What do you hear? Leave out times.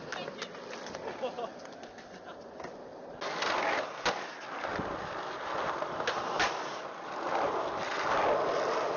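Skateboard wheels rolling on concrete, with sharp clacks of the board against the ground from popped tricks and landings scattered throughout.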